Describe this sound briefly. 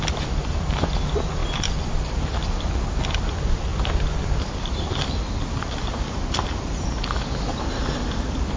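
Footsteps on a woodland path covered in leaf litter, giving irregular clicks and snaps, over a steady low rumble of wind on the camera's microphone.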